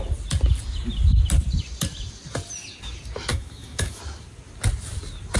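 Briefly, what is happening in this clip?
Short-handled digging fork striking and loosening hard, compacted soil.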